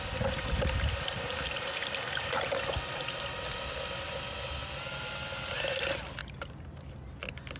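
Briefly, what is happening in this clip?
Cordless DeWalt drill driving a paddle mixer, its motor whining steadily as it churns citric acid into warm water in a plastic pitcher.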